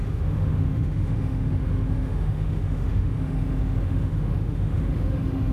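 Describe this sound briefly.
CLAAS Jaguar 980 forage harvester running steadily while chopping corn.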